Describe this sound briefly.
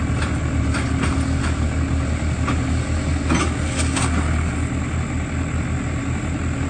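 Farm tractor engine running steadily, slowly fading as it moves off, with a few light clicks.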